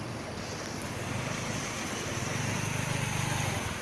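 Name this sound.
motor scooter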